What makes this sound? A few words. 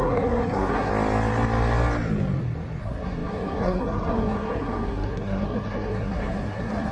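motorcycle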